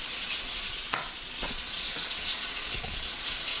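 Water running steadily, with a few light knocks.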